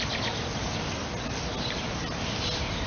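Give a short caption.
Steady high insect trilling in the background.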